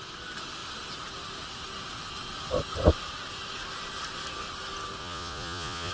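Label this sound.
running water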